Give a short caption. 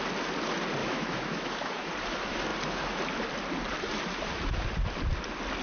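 Small sea waves washing against a rocky shore, a steady hiss of surf.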